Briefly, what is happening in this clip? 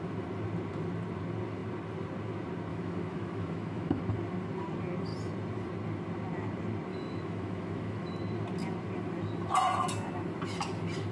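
A spatula and cookware clinking and knocking against a stainless steel frying pan and a glass bowl: scattered sharp clinks.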